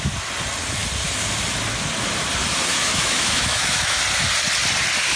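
Maruti Suzuki Gypsy splashing through a muddy puddle with its engine running. A rushing noise of water and mud builds as it comes close.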